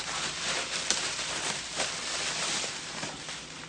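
Plastic wrapping and card packaging rustling and crinkling as it is handled, a hiss of fine crackles with small clicks that fades toward the end.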